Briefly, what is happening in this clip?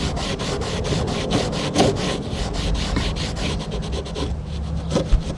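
A cloth rag soaked in wood stain is rubbed in rapid, even back-and-forth strokes over a rough, weathered cedar board, working the stain into the grain.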